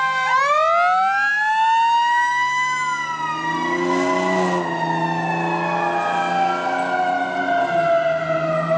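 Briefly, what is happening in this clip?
Fire engine idling with a steady low hum.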